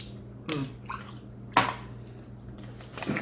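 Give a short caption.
Handling noises of a plastic water bottle and small glasses on a granite countertop: a handful of short clicks and knocks.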